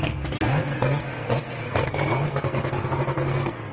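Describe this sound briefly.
Chevrolet Opala straight-six engine running at a steady idle.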